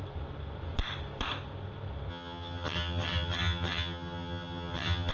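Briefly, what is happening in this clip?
Hammer tapping a cap into an aluminium CD4E transmission case while a C-clamp presses it in: sharp metallic taps in irregular clusters of a few at a time. A steady low hum runs underneath.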